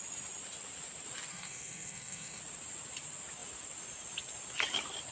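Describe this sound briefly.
Steady, high-pitched drone of insects calling without a break.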